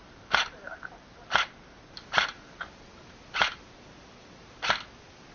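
Airsoft gunfire: about nine sharp single cracks at irregular intervals, a couple of them in quick pairs.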